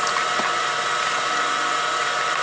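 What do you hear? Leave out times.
A cloth rag wiping wood stain onto a board.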